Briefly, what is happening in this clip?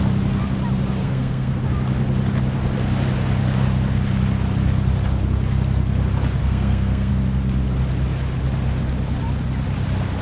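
Party fishing boat's diesel engines droning steadily as it runs through choppy water.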